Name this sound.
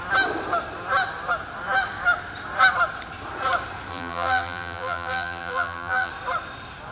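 goose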